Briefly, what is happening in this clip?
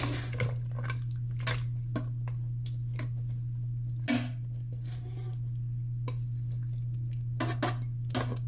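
Metal spoon clinking and knocking against the stainless steel inner pot of an Instant Pot as it stirs and lifts cooked turkey necks in barbecue gravy, in irregular strokes. A steady low hum runs underneath.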